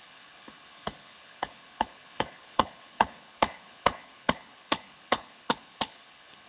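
Wood being chopped: a run of about a dozen sharp strikes at roughly two to three a second, starting about half a second in and stopping shortly before the end, over a steady background hiss.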